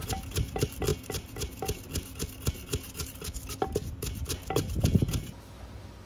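Rapid, even knocking of kitchen utensils during som tam preparation, about four to five strikes a second, many with a short ringing tone; it stops about five seconds in.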